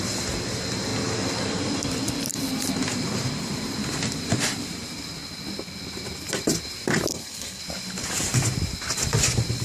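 Phone handling noise and a hand scraping and tapping on a hard floor while picking something small up, with a few sharp clicks about six and a half seconds in and a cluster of light taps after them. A faint steady high-pitched whine runs underneath.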